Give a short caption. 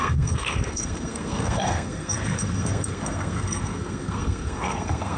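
Two Pudelpointers squabbling over a bone: on-and-off dog growls and scuffling.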